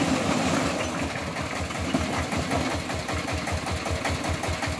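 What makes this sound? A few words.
diesel engine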